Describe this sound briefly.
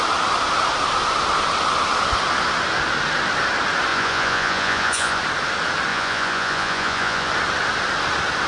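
A river rushing steadily through a narrow rock canyon, an even hiss of flowing water.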